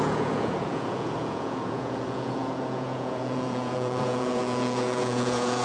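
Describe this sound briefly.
Traffic and a train passing at a level crossing with the barriers down.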